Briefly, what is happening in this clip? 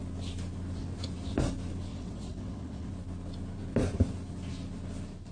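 Embroidery needle being pushed through taut fabric in a wooden hoop.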